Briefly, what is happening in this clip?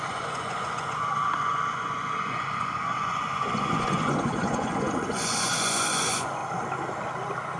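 A scuba diver breathing through a regulator underwater.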